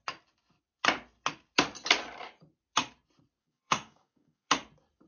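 A mallet strikes a sterling silver ring on a steel ring mandrel about ten times, in sharp knocks at an uneven pace of roughly two a second. The ring is being hammered back to round after soldering its seam.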